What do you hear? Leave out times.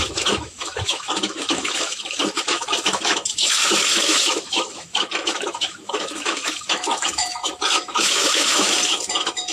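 A pig eating wet swill from a wooden trough.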